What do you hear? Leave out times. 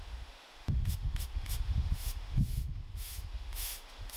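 Stiff hand brush scrubbing dried wood ash off a netted, cured coppa ham.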